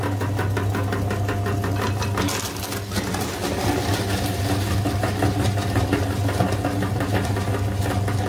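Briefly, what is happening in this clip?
Electric meat grinder's motor running steadily with a low hum while its auger crushes hard swirl lollipops, with a fast rattle of cracking candy over it.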